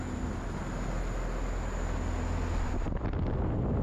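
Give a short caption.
LG 8.5-ton commercial heat pump outdoor unit running: a steady rush from its condenser fan over a low hum, growing louder as the microphone closes in on the fan grille.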